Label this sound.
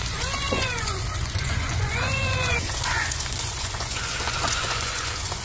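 cat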